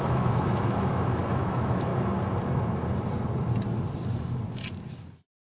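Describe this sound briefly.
A 2014 Mazda6's 2.5-litre direct-injected SKYACTIV-G four-cylinder at full throttle, heard inside the cabin.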